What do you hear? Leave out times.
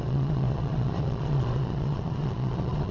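Helicopter in level flight heard from inside the cabin: a steady drone of engine and rotors with a strong low hum and a fainter higher tone over a constant rush of noise.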